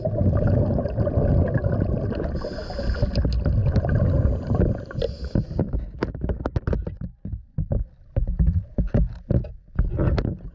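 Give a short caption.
Scuba diver breathing underwater through a regulator.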